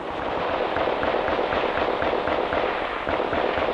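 Dense, continuous crackle of small-arms gunfire in a firefight, steady in loudness throughout.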